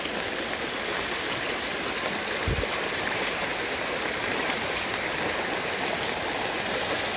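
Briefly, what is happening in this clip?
Muddy, rain-swollen runoff rushing along a shallow field channel: a steady hiss and gurgle of flowing water.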